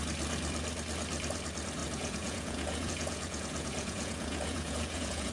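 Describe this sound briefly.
Floatplane's propeller engine running steadily at constant speed: a continuous low drone with rapid firing pulses, with no rise or fall in speed.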